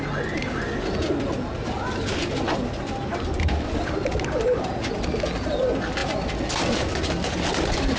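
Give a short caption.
Domestic pigeons cooing.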